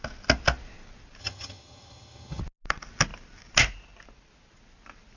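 Kitchen knife cutting through the tough end of a lotus root, a handful of sharp clicks and knocks as the blade breaks through and taps the cutting surface, the loudest about four seconds in.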